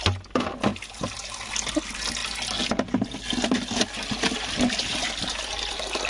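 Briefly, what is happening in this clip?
Spring water pouring steadily from a pipe outlet and splashing into a shallow pool, with irregular sharper splashes.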